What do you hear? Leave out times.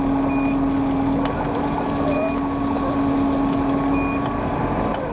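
Mini excavator's diesel engine and hydraulics running steadily under load.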